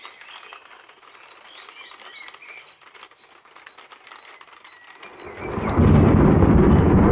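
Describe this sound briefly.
Small birds singing.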